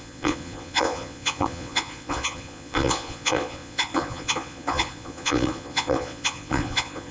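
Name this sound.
metronome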